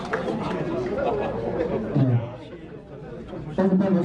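Indistinct chatter of several people talking in a hall. It dips quieter past the middle and gets louder again near the end.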